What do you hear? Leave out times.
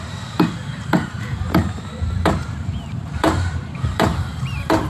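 Repeated chopping with a blade.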